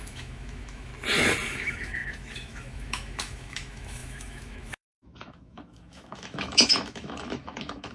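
Toothbrush scrubbing with a brief louder burst about a second in. Then, after a sudden cut, a rosy-faced lovebird on a plastic swing-top bin sets off rapid light clicks and taps on the plastic, with a couple of short high chirps.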